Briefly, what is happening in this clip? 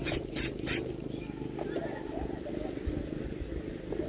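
Spinning fishing reel (Tridentech Killer 2000 SW) being cranked, its gears whirring steadily.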